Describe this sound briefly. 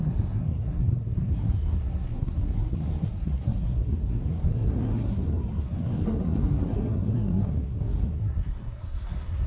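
Wind buffeting the microphone over the rush of water along the hulls of an F-27 trimaran sailing at about eight knots; a loud, steady rumble with no engine running.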